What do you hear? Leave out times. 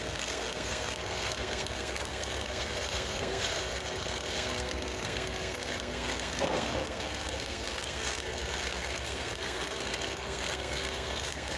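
Stick (SMAW) welding arc crackling and spitting steadily as an electrode burns along a joint on galvanized structural steel, run on a Miller CST 280 inverter at about 150 amps.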